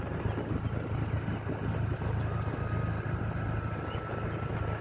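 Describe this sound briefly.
Steady drone of a moving vehicle with wind rushing over the microphone while riding along a highway.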